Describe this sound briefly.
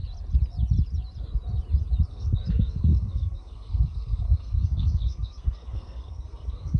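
Wind buffeting the microphone in irregular gusts, with a small bird singing a long, rapid run of high chirps over it.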